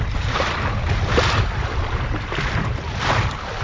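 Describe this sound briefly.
Water rushing and splashing along the hull of a Laser Pico sailing dinghy under way.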